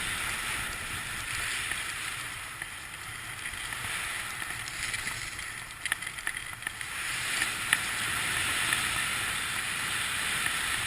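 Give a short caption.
Skis sliding over packed snow, a rushing hiss that swells and fades as the skier turns, over a low rumble of wind on the microphone.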